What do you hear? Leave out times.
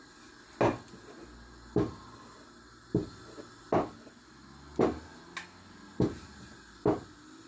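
Wooden rolling pin knocking against the worktop while chapati dough is rolled out.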